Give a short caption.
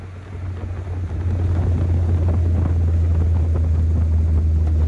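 Chevrolet S10 pickup's stock four-cylinder engine pulling hard through a manual gearbox: a steady loud drone.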